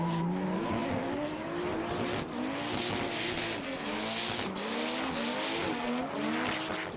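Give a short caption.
Two drift cars in a tandem run, a BMW E46 with a Ford Barra 4.0-litre inline-six and a Volvo 740, their engines revving up and falling back over and over as they are worked on and off the throttle, with tyres squealing and skidding.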